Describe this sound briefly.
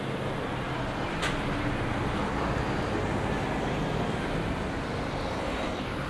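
Busy city road traffic, led by a heavy vehicle's engine running steadily close by with a low hum.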